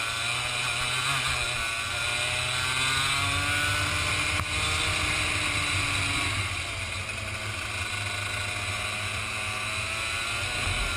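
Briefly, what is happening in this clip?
Vortex ROK two-stroke kart engine heard from the driver's onboard camera.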